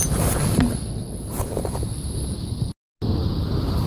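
Handling noise from an ultralight spinning rod and reel: faint scrapes and a single sharp click about a second in, typical of the reel's bail or line being worked. The sound cuts out completely for a moment near the end.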